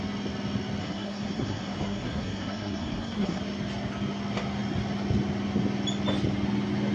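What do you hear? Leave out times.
Running noise of a suburban electric local train heard at its open doorway: a steady motor hum over wheel-and-track rumble.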